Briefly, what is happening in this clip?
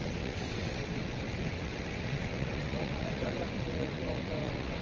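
Steady rushing noise of Niagara Falls' water, continuous and unbroken, with people's voices faintly in the background.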